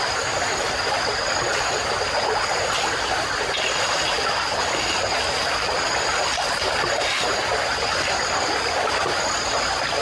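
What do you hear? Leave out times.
Tropical forest ambience: a steady high insect drone over a constant background hiss.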